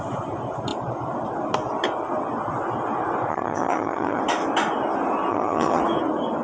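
Scattered sharp clinks of spoons against bowls and plates during a meal, about six over several seconds, over a steady background of road traffic.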